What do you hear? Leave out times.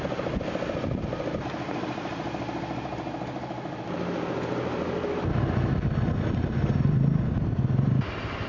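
A motor running steadily, its sound changing in abrupt steps.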